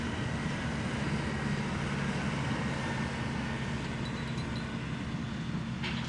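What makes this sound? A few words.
tractor engine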